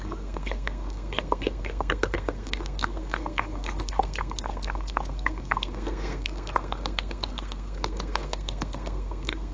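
Soft ASMR mouth sounds: a quick, uneven stream of wet lip and tongue clicks and smacks close to the microphone.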